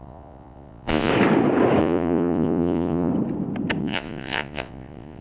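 A single gunshot about a second in, fired at a deer, its report rolling and echoing for about three seconds as it fades. A few sharp clicks follow, then wind rumbles on the microphone near the end.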